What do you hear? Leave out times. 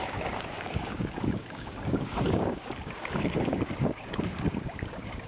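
Wind buffeting the microphone over water rushing and splashing along the hull of a kayak under sail as its bow cuts through choppy waves.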